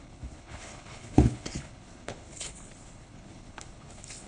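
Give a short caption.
Handling noise from a nylon waist bag being moved and measured by hand: fabric rustling with four soft knocks against the floor.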